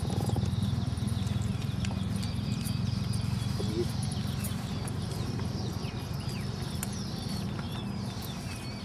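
Hand-weeding among crop rows: irregular small clicks, scratches and rustles as weeds are pulled and soil is worked, over a steady low hum.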